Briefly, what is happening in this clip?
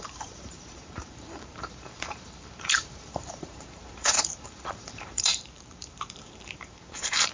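Close-miked eating of roast chicken wings.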